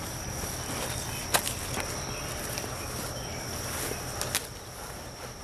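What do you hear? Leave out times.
Insects trilling in one steady high unbroken tone.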